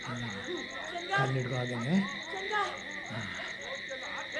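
Night chorus of crickets and frogs: a steady high shrill drone with a fast, even pulsing chirp above it. Over it come short wordless grunts and cries from people.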